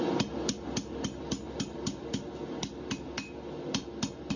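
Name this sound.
hammer on anvil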